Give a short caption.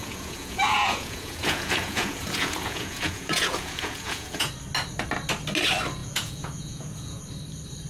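Metal spatula scraping and knocking against a pan while stir-frying, over a soft sizzle. The scrapes come as short irregular strokes.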